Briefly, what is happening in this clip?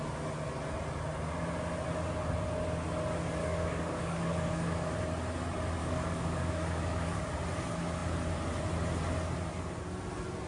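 Twin Yamaha 200 hp outboard motors running steadily at speed, a constant drone, mixed with wind and rushing water as the boat pushes through choppy sea.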